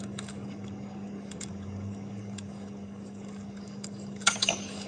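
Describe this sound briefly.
Scattered small metallic clicks and taps of a hand tool and bolt hardware being worked on an engine's intake manifold, over a steady low hum.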